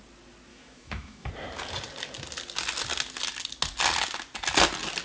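Silver foil wrapper of a trading-card pack being torn open and crinkled by hand, a single light tap about a second in, then a run of crackling that is loudest toward the end.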